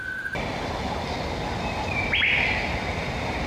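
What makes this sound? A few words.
seabird colony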